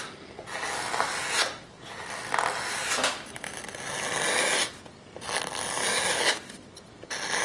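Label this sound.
leather rasping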